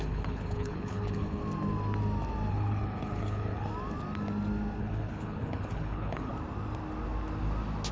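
A siren wailing in slow sweeps, its pitch falling, then rising and falling again, over a steady low hum.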